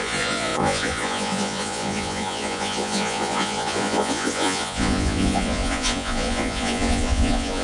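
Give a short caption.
Machete blade chopping into a bamboo post.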